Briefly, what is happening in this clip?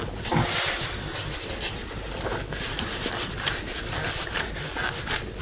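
Plastic sewer pipe and fitting being pushed and twisted together by hand, the greased plastic joint rubbing and scraping, with scattered clicks and knocks.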